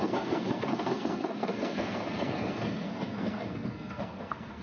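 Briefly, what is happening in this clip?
Pakistan Railways passenger coaches rolling past at close range, their wheels running on the rails.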